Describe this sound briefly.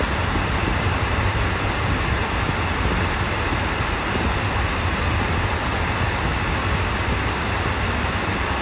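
Steady cabin noise of a car driving on a snow-covered road.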